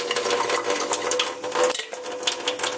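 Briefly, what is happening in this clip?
Water running and splashing through a mesh strainer full of grated cassava (yuca), washing out and draining off its starchy water.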